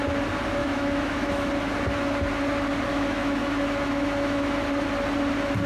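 A steady machine hum with two steady tones under it, and a few short knocks about one and a half seconds in and again near the end as a cargo ratchet strap and its hook are handled against the trailer's metal E-track rail.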